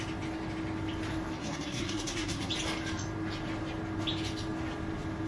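European goldfinches giving scattered short, high twittering chirps, the clearest about halfway through, over a steady low hum.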